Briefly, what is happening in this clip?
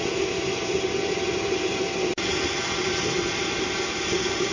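Waste-oil burner of a fire-extinguisher stove burning with air forced in through a blower pipe: a steady roar with a few faint steady tones.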